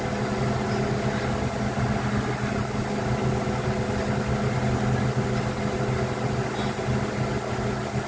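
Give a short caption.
Crane engine running steadily at idle, an even hum.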